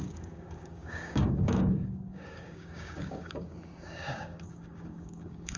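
Two heavy thunks against the ribbed metal hull of a small fishing boat, close together about one and a half seconds in, over a faint steady low hum.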